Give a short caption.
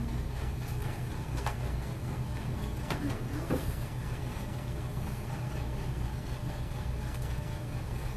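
Steady low hum with a few scattered light knocks and taps: crutch tips and footsteps on wooden practice stairs and a hard floor.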